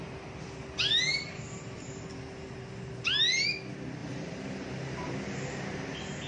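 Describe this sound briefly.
Caged domestic canary calling.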